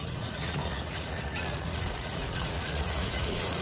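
Bicycle rear wheel spinning freely, its disc brake rotor turning through a Clarks Clout1 hydraulic caliper: a steady whirring hiss with a few faint ticks, growing slightly louder.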